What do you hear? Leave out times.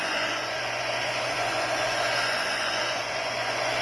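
RadioShack handheld heat gun blowing hot air steadily, its fan hum swelling and easing a little as it is moved around over the phone's cracked glass to soften the adhesive beneath.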